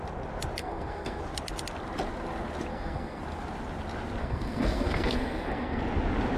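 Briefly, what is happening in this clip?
Wind buffeting an action-camera microphone over the hum of mountain bike tyres rolling on grass and pavement.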